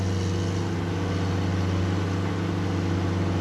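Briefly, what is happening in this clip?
Caterpillar 336D L ME excavator's diesel engine running steadily under working load, a deep even hum.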